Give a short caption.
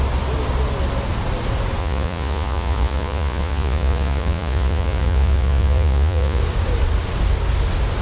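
Summer outdoor ambience with insects: a faint buzz that wavers in pitch comes and goes, with fast faint high ticking, over a steady low rumble.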